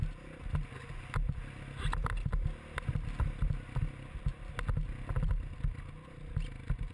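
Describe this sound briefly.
Dirt bike engine running and revving as it is ridden around a dirt motocross track, heard from a helmet-mounted camera, with frequent irregular knocks and rattles throughout.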